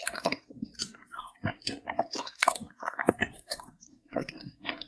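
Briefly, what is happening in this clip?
Close-miked biting and chewing of a green tea chocolate ice cream bar, with irregular, rapid crunching of the frozen bar.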